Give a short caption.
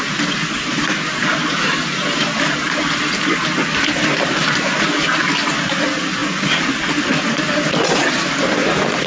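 Wet mud and water being handled by hand as tiger prawns are picked out: squelching and sloshing over a steady background hiss.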